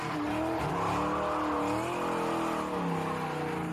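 Fox-body Ford Mustang doing a burnout: the engine is revved up and down, its pitch wavering, while the spinning rear tires squeal and smoke.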